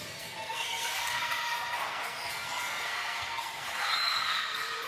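Spectators at a volleyball match cheering and shouting, many voices together. The noise swells about a second in and is loudest around four seconds in, after a sharp smack at the very start.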